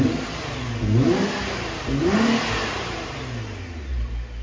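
Nissan R35 GT-R's twin-turbo 3.8-litre V6 (VR38DETT), through its stock exhaust, revved in three quick blips. Each rev rises in pitch and falls back, and then the engine settles to a low idle.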